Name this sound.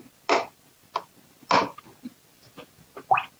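clicks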